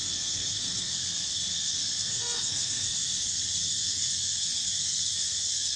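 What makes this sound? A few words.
insects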